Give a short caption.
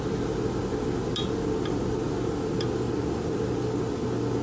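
Steady low hum of room tone with a few faint, light ticks of a metal spoon touching the glass neck of a bottle as powdered barley grass juice is tipped in.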